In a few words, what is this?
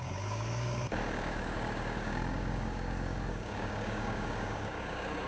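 truck engine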